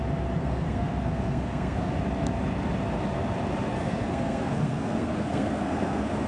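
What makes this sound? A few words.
diesel locomotive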